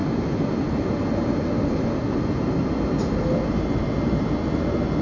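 Interior running noise of a Thameslink Class 700 (Siemens Desiro City) electric multiple unit pulling slowly away from a station platform, heard inside the passenger saloon. A steady low rumble runs under a faint, steady high whine.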